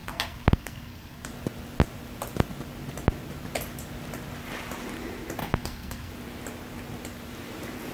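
Sharp clicks and small knocks at uneven intervals, the loudest about a second apart in the first few seconds, over a faint steady low hum.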